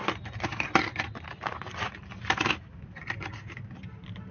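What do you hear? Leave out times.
Clear plastic zip bag crinkling and rustling while small plastic toy cars are taken out of it and clatter onto a wooden tabletop.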